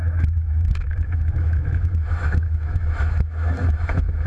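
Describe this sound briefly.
Wind buffeting the microphone as a steady low rumble, over water rushing along the hull of an Alberg 30 sailboat under sail, with scattered knocks and clicks throughout.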